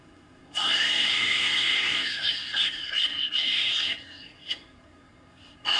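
A loud, harsh scream starts suddenly about half a second in and lasts about three and a half seconds, followed by one short cry near the end.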